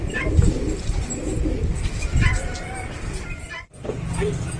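Pigeons cooing, with a few faint clicks. The sound cuts out briefly near the end.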